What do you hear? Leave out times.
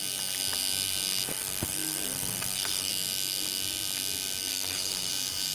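Tattoo machine buzzing steadily as its needle inks dots into the skin.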